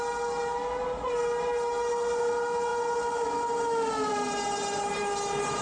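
WAP-7 electric locomotive's horn sounding in one long blast as the train passes at speed, its pitch dropping about three and a half seconds in as the locomotive goes by. Under it runs the steady rumble of the coaches on the rails.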